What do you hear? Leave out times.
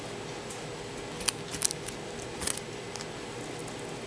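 Rabbit crunching on a carrot: irregular crisp bites, several in quick clusters.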